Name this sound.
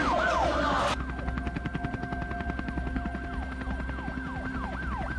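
siren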